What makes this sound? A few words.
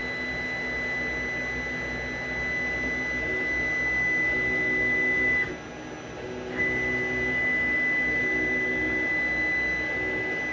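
whine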